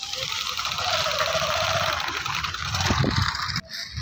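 A 2012 Bajaj Discover 125's single-cylinder four-stroke engine running as the motorcycle rides out over a dirt track, with a steady low putter and a hiss on top. The sound cuts off suddenly near the end.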